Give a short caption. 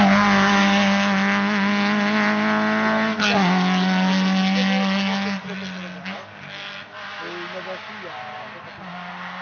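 Rally cars driven flat out on a closed road stage, their engines revving hard and dropping in pitch at each gear change.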